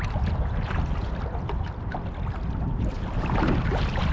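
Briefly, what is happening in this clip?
Wind buffeting the microphone with a steady low rumble over choppy water splashing and lapping against a kayak's hull as it is paddled, with scattered splashes and drips from the Epic Mid Twist paddle's blades.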